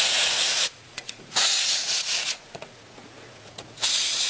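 Three blasts of compressed air from a can of air duster, each about a second long, blowing dust out of a desktop computer's floppy drive slot.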